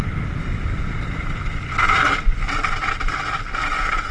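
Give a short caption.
Mountain bike rolling fast down a dirt forest track: wind rushing over the camera microphone and knobby tyres rumbling over the ground.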